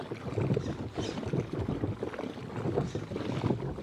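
Wind buffeting the microphone, with water lapping against the hull of a small drifting boat.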